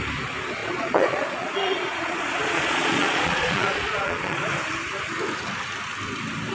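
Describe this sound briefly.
Street traffic with vehicle engines running.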